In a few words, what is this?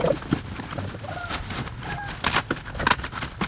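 knocking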